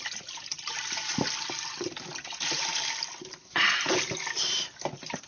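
Chicken broth pouring from a carton into the stainless steel inner pot of an Instant Pot: a steady splashing pour that grows louder for about a second just after three and a half seconds in, then thins to drips and dribbles as the carton empties.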